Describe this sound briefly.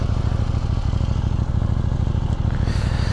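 KTM 790 Duke's LC8c parallel-twin engine running steadily at low speed.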